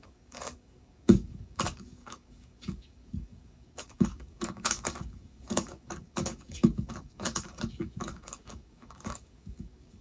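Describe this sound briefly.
Plastic speed-cube puzzle being turned fast: an irregular clatter of clicks in spurts, with a few louder knocks and short pauses.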